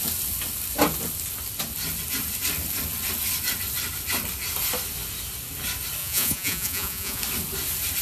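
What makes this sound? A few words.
frying steak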